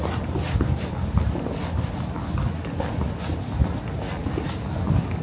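Soft, uneven footsteps and rustling close to the microphone over a steady low city rumble.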